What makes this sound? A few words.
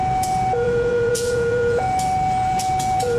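crossing alarm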